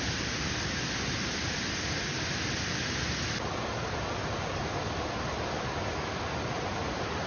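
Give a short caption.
Steady rush of water tumbling down a waterfall's cascades.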